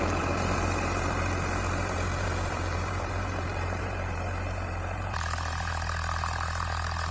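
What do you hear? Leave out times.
Farmtrac 60 tractor's diesel engine running steadily under load while pulling a disc harrow.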